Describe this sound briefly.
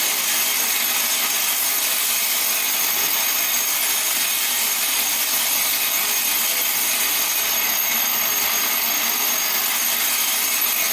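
Vibratory bowl feeder running, a load of small metal compressor feet chattering continuously as they vibrate around the bowl and along its track: a steady, even metallic rattle.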